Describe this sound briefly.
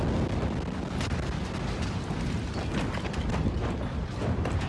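Blast of the Beirut port explosion picked up on phone microphones.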